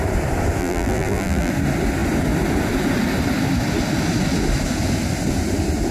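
Wind buffeting the microphone: a steady, fluctuating low rumble with a faint hiss above it.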